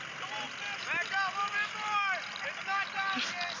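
Unintelligible voices calling out in short, high-pitched phrases, several a second through the middle, with a faint steady engine hum underneath.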